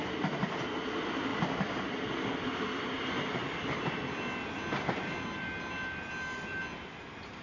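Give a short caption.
Level crossing warning bells ring steadily while a Metro Trains Melbourne electric suburban train passes over the crossing.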